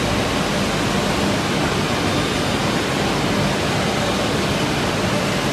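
Steady, loud rushing din of machinery running around a CNC mortise-and-tenon woodworking machine, even and unbroken, with no distinct strokes or tones.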